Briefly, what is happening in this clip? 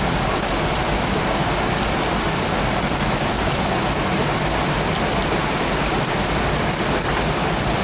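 Steady rain falling on rooftops.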